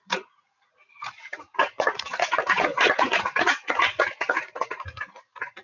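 Computer keyboard being typed on: a single click about half a second in, then a dense run of rapid key clicks lasting about five seconds.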